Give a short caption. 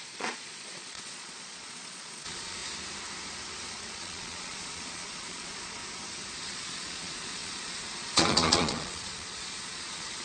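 Shredded cabbage and carrot stir-frying in a hot wok: a steady sizzle, with metal tongs scraping and clicking against the pan.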